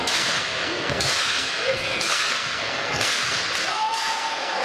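Basketball being dribbled on a hardwood court, sharp bounces about once a second, over the steady noise of the sports hall.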